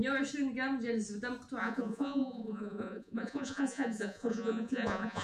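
A woman talking almost without pause, with two short knocks at the very start.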